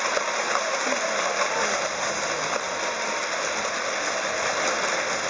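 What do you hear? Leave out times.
Arena crowd noise at a boxing match between rounds: a steady hubbub of many spectators' voices.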